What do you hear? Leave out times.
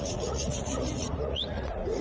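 Background voices with repeated bursts of rasping, rubbing noise.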